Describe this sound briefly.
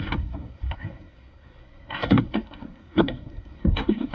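Scattered knocks, clicks and scraping from a Starlink cable being fished through a hole drilled in wooden wall framing, with the cable rubbing and tapping against the wood.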